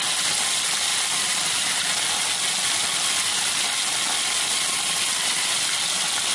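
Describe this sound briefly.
Cuisinart food processor motor running steadily, its blade grinding toasted bread ends into fine breadcrumbs.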